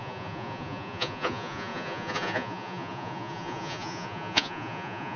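Disc player taking in a DVD: a few sharp clicks and a short clatter of small plastic clicks as the tray is closed and latches, then two more single clicks a few seconds apart. A faint steady high whine and hiss run underneath.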